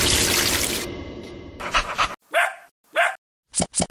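A rushing noise fades out over the first two seconds, then a dog barks twice, short and about half a second apart, near the end.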